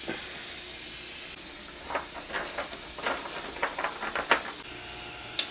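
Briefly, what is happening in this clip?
Metal tools and parts clinking and clattering as they are handled and sorted, in scattered short knocks over a steady hiss.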